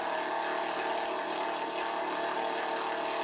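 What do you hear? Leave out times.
1970 International Harvester pickup's engine running hard under load at a fairly steady pitch, its buried tyres churning through deep bog mud.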